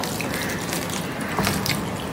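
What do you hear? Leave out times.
Fingers mixing rice and mashed potato and bean bhorta on a steel plate: soft, wet squishing and small clicks.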